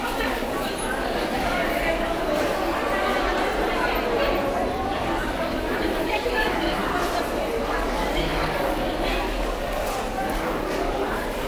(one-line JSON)
{"title": "Lousã, Portugal, Market ambient", "date": "2011-06-20 12:05:00", "description": "Vegetable Market ambient, people walking and talking, shouting, general noises", "latitude": "40.11", "longitude": "-8.25", "altitude": "177", "timezone": "Europe/Lisbon"}